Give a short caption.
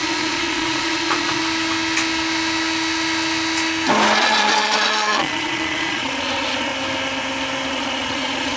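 3D printer running, its stepper motors and cooling fans giving a steady hum with a high whine.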